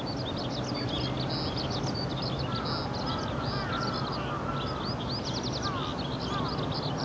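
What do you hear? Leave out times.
Dawn bird chorus: many birds chirping in quick high notes throughout, with repeated lower swooping calls, over a faint steady low hum.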